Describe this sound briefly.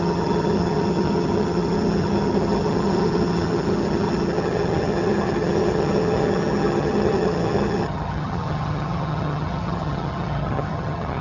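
CNC milling machine cutting an aluminium bar: the spindle and cutter make a steady whine of several held tones, with faint ticks from the cut.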